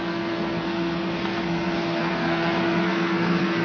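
Cooling fan of a CNC controller box running: a steady whir with a constant low electrical hum.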